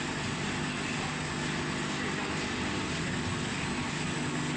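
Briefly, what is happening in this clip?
Plastic packing-net extrusion machine running steadily, a continuous mechanical hum and drone with no breaks as the soft PE mesh sleeve is drawn out.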